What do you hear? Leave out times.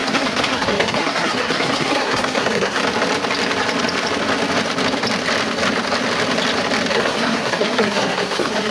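Washing machine running with a brick in its drum: loud, continuous clattering and banging over a steady hum as the cabinet shakes itself apart.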